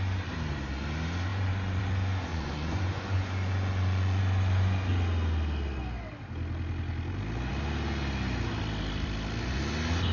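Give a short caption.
Turbocharged Powertrac 7000 tractor's diesel engine working hard under load as it drags a disc harrow through loose soil.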